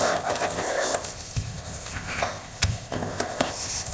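Origami paper being folded and creased by hand on a wooden table: soft rustling and small taps, with a sharper knock a little under three seconds in, over a steady low hum.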